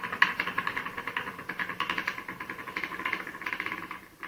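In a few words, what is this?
spinning wheel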